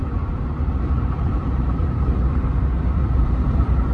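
Steady road and engine rumble of a moving vehicle, heard from inside the cabin.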